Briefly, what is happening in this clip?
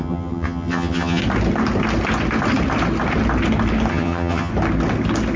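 Audience applauding.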